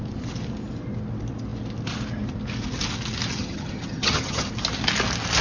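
Footsteps crunching and shifting on loose river-rock gravel, mixed with rustling handling sounds. They come as irregular scattered crunches starting about two seconds in and growing louder after three seconds, over a quiet low background before that.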